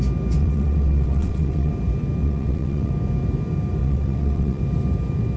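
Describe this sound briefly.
Cabin noise of an Embraer 190 airliner descending on approach: a steady low rumble of airflow with the even whine of its General Electric CF34-10E turbofan engines.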